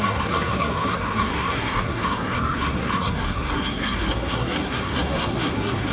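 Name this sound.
gull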